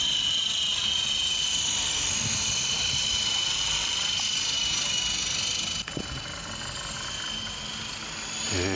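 Electric motors and coaxial rotors of an Esky Big Lama RC helicopter whining steadily as it flies at a distance, over low wind noise. Near the end a louder, brief low hum with many overtones comes in.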